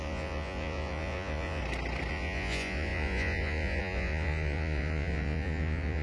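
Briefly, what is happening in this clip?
A large bus's diesel engine idling steadily.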